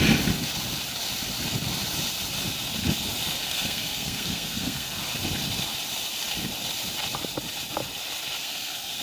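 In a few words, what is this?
wind noise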